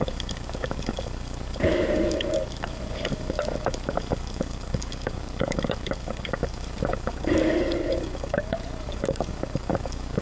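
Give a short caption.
Underwater sound: a steady scatter of small clicks and crackles.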